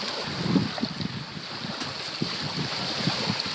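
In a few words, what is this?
wind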